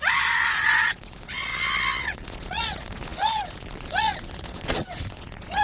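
A man screaming hoarsely twice, then giving four short, honk-like cries that rise and fall in pitch; a single sharp click about five seconds in.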